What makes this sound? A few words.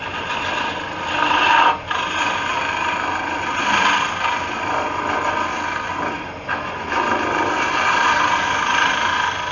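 wood lathe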